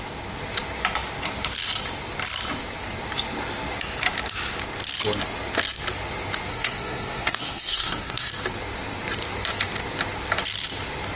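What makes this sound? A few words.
ratchet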